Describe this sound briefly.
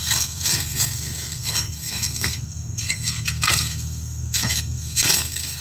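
A long-handled hoe chopping and scraping into loose earth in irregular strokes, digging around a cassava plant to unearth its root.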